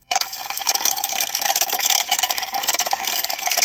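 A fork beating egg and sugar in a plastic measuring jug: a fast run of clicking strokes against the jug's sides, starting suddenly about a third of a second in, with a faint steady tone underneath.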